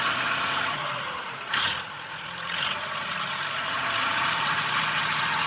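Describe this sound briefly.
Iseki 6500 tractor's diesel engine running steadily while its hydraulic front loader lifts.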